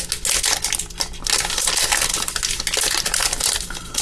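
Crinkling of a trading-card pack's plastic wrapper, a dense run of crackles as hands handle it and peel it open.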